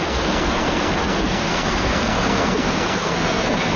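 Loud, steady rush of moving water, an even roar with no breaks.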